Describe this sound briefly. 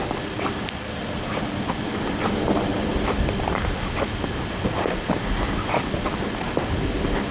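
Footsteps on loose gravelly ground, irregular short crunches over a steady background hiss.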